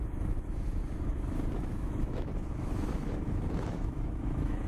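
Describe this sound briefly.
Kawasaki KLR650's single-cylinder engine running steadily at a cruise, with wind rumble on the helmet-mounted microphone.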